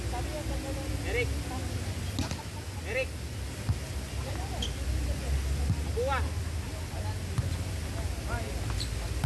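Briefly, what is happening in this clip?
A volleyball being struck by players' hands and forearms.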